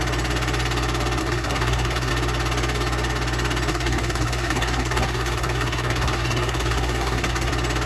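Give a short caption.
Film projector running: a steady, unchanging mechanical whir over a low hum.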